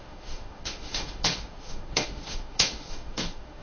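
Nunchaku swung through a neck pass and caught: about a dozen quick, irregular sharp slaps and swishes as the sticks and rope whip round and hit the hands.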